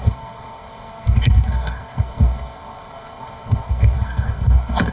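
Computer keyboard being typed on: irregular dull thumps with a few sharper key clicks, over a faint steady electrical hum.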